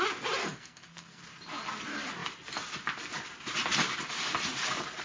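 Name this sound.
zipper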